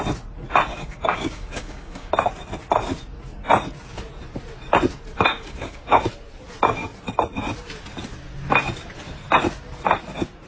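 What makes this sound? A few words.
paving blocks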